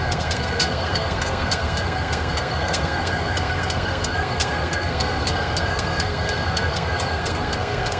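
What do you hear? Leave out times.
Diesel locomotives running steadily: a deep, even rumble with a thin steady whine over it and frequent light clicks.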